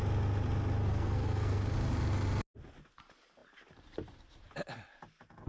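Motorboat under way: the engine's steady drone under rushing water and wind. It cuts off abruptly about two seconds in, leaving quieter water with scattered light knocks.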